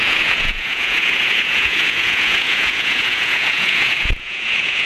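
Creek water rushing steadily over a natural rock water slide, heard close up, with a thump about four seconds in.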